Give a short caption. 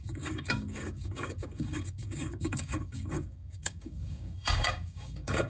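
Plastic securing nut being unscrewed by hand from a bathroom faucet's threaded shank under the sink: a run of small scratching, rubbing clicks.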